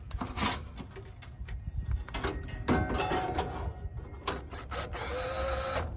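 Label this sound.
cordless drill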